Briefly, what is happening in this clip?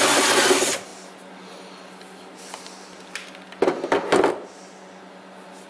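Cordless drill spinning a step drill bit through a plastic console panel, enlarging the hole.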